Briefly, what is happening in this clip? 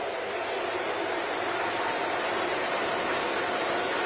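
Cooling fans of a room full of Antminer ASIC cryptocurrency miners and the air rushing through their ducting.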